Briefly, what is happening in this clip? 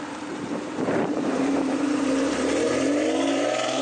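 Sports car engines accelerating hard, the pitch climbing through each gear and dropping at every upshift, several times over.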